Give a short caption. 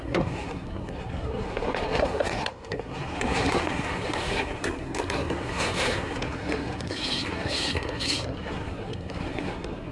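Small fishing boat's motor running steadily at trolling speed, a low even hum, with a few sharp knocks and clatters on the boat.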